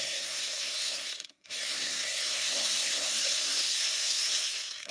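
Cordless power ratchet on a long extension spinning out the 7/16 bolts that hold the electric motor. It runs in two bursts: a short one, a brief stop, then a longer one of about three seconds, with a steady whine.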